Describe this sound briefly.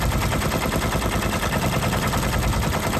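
Brother multi-needle embroidery machine stitching at speed: a fast, steady, even clatter of needle strokes as it sews the dense red fill of a rose design.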